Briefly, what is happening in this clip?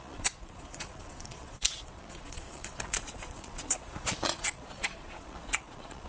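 Close-miked chewing and biting of grilled skewered food: a dense run of crisp clicks, crackles and wet mouth sounds over a steady low hum.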